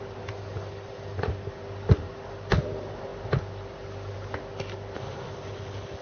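Soundtraxx Tsunami sound decoder in an HO-scale ALCO C-630 model playing a steady low diesel idle drone through its small speaker. A handful of light clicks are scattered through the middle.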